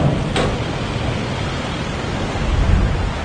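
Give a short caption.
Steady outdoor rumble and hiss of passing traffic, wind and water, broken by a few brief knocks and clatters of fishing gear being handled.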